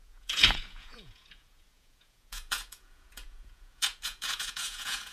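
A loud clatter about half a second in. Then a few sharp crackles as the welding arc is struck on steel, and from a little past the middle the steady crackle and spatter of arc welding.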